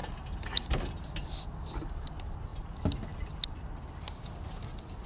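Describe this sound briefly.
Handling noise from a handheld camera: scattered light clicks and taps over a steady low rumble, with a few louder knocks.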